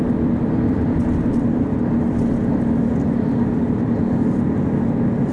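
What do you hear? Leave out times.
Steady road and engine noise of a car driving, heard from inside the cabin: an even low rumble with a faint steady hum.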